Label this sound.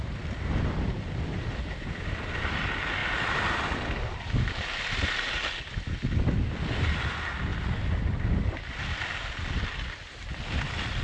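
skiing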